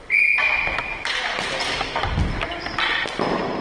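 Floor hockey play in a gymnasium: plastic sticks clacking against each other and hitting the ball in a rapid run of sharp knocks, with sneakers squeaking on the floor and the hall's echo.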